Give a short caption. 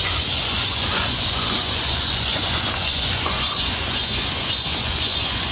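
Cicadas buzzing in a steady high-pitched chorus that pulses slightly.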